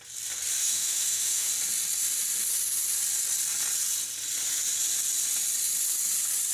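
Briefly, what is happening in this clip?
Homopolar train of a battery and neodymium magnets running through a bare copper wire coil.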